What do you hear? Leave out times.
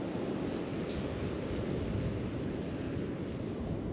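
Steady rumble of wind buffeting the microphone over the wash of breaking surf, with no break or change throughout.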